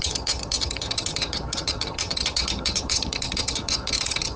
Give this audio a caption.
Sound effects > Objects / House appliances
GAMEMisc-Blue Snowball Microphone, CU Dice, Shake, In Hand Nicholas Judy TDC
Dice being shaken in hand.
shake, foley, Blue-Snowball